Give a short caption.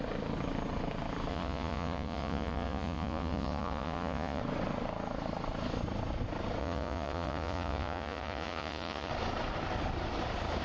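Eurocopter EC135 helicopter flying in close, hovering and setting down on the landing pad; its rotor and turbines run loud and steady throughout.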